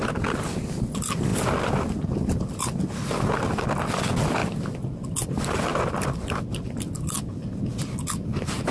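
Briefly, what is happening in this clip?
Caramel popcorn being chewed close to the microphone.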